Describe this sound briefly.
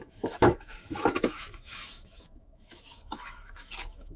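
Sheets of kraft cardstock being handled, slid over one another and laid down on a cutting mat: irregular rustling and rubbing with sharp taps.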